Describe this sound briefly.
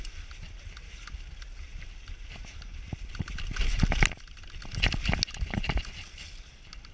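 Mountain bike clattering and thudding down a rough forest trail: tyres over dirt and roots, the frame and chain rattling on each hit, with a low rumble of wind and motion on the microphone.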